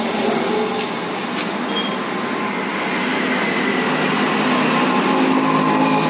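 Potter's wheel spinning with a steady mechanical whir as a wet clay pot is thrown on it; the sound starts abruptly just after the start.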